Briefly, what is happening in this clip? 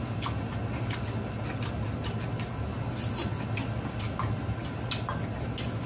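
Close-miked chewing of sausage and raw vegetables: scattered sharp mouth clicks and crunches over a faint steady hum.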